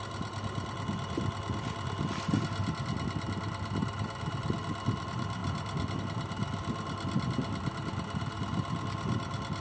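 Coconut husking machine running steadily, a continuous low mechanical rumble with a constant hum over it.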